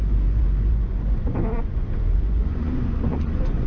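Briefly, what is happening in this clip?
Mercedes-Benz Atego expedition truck's diesel engine running steadily under way, with heavy low rumble and road noise heard from inside the cab.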